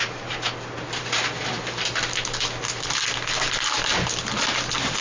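A Panini Prizm soccer card pack's wrapper being torn open and crinkled by hand: a run of quick, faint crackles that gets busier and louder from about one and a half seconds in.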